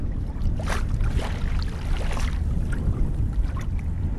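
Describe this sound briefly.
Wind buffeting the microphone with a steady low rumble, while choppy water slaps and splashes against a kayak hull in irregular bursts.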